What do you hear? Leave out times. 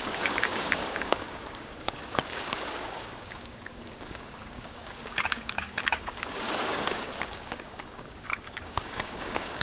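Dogs splashing about in shallow water and running, with many light jingling clicks that fit their collar tags.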